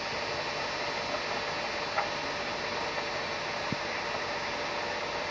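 Steady background hum and hiss, with a faint click about two seconds in and another near the middle.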